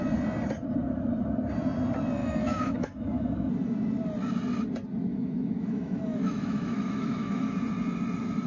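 Electric log splitter converted to a forging press, its motor and hydraulic pump running steadily as the ram squeezes a bar of hot steel. A higher steady whine joins about two-thirds of the way through.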